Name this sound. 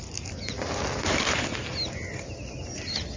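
rustling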